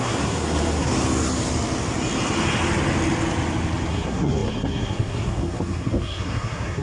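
A bus driving past and pulling away, its engine running over the steady sound of tyres and road traffic.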